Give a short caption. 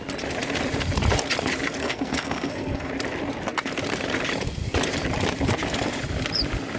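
Mountain bike disc brakes squealing in about four short high-pitched bursts, on brand-new brake pads. Underneath runs the constant rattle and rush of the bike and tyres on a fast rough descent.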